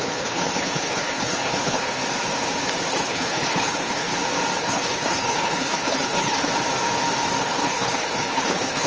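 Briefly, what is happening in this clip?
Steady running noise of a Link light rail car in motion, heard from inside the car: an even rushing hiss with a faint, steady whine.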